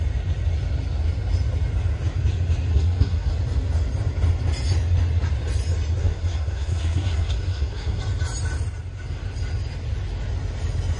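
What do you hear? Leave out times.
A freight train's cars rolling past: a steady, heavy low rumble.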